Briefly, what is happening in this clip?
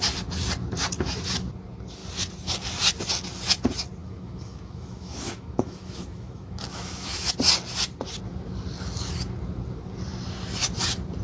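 A flat metal spatula spreads glue over a Birkenstock cork footbed and a new black sole, making many short, irregular scraping and rubbing strokes. A steady low hum runs underneath.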